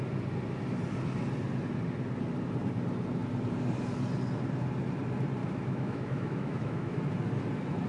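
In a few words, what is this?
car interior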